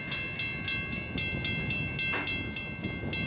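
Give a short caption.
Freight train of covered hopper cars rolling through a level crossing, the wheels clattering and rumbling on the rails. The crossing's warning bell rings steadily over it.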